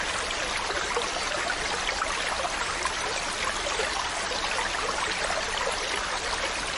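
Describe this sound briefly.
Running stream water: a steady splashing rush dotted with small droplet ticks.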